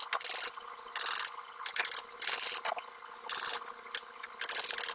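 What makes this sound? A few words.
sanding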